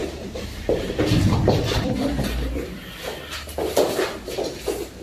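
Room noise with indistinct voices, shuffling movement and a few soft knocks.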